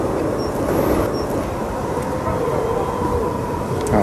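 Steady low outdoor background rumble with no distinct event, and two faint short high chirps in the first second and a half.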